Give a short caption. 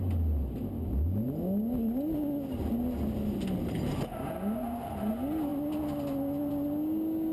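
Lexus IS300 (SXE10) drift car's engine heard from inside the cabin, loud, its revs climbing and falling again and again as the throttle is worked through the corners.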